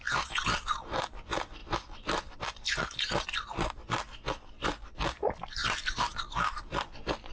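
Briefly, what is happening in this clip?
Ice being crunched and chewed in the mouth.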